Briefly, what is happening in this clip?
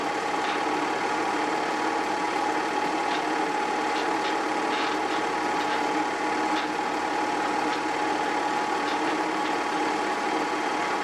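8mm movie projector running: a steady mechanical whir with a constant tone and scattered faint ticks from the film transport.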